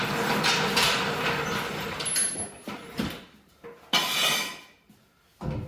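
Steel floor jack rolled out from under a car across a concrete floor, its wheels rumbling and rattling for about three seconds, then a short scrape and a dull thump near the end.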